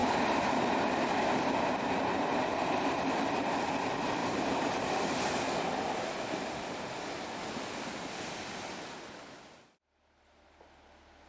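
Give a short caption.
Passenger train coaches running past along a sea wall, mixed with rough surf breaking against the wall and wind noise.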